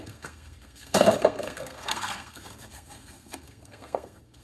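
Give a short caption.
Washing up by hand in a sink: irregular clinks and clatters of pans, a metal strainer and plastic containers being scrubbed with a sponge and put down.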